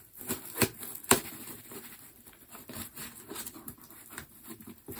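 Scissors cutting through packing tape on a cardboard shipping box: three sharp snaps in the first second and a half, then softer scratching and rustling of the blade along the tape and cardboard.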